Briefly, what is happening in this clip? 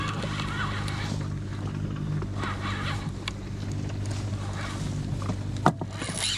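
Steady low hum of an idling boat motor.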